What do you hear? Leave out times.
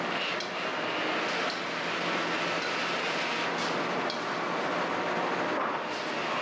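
Kobelco 350 excavator's Hino J08 six-cylinder diesel running steadily under load as the machine swings and works its bucket, with sharp knocks now and then.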